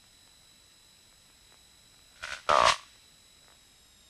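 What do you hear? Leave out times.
Dead silence on a gated headset intercom feed.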